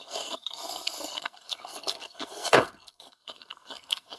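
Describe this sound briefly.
Ramen noodles being slurped from bowls in a series of noisy sucking draws.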